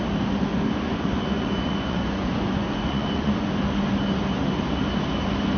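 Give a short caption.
E7 series Shinkansen departing from the platform: a steady running hum that grows gradually louder as the train gathers speed and its cars roll past.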